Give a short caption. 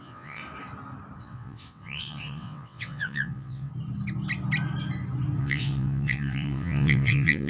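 A caged cingcoang babbler singing in bursts of quick chirps and short falling whistled note runs, with a few pauses.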